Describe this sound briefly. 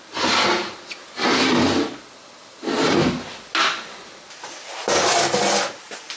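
A car air-conditioning compressor and other heavy parts being set down and shifted on a steel workbench top.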